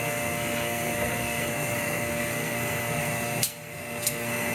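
Vacuum pump running steadily with a whining hum, holding the PVA bag down on the mould for lamination. About three and a half seconds in, the sound cuts out for about half a second, with a click at each end.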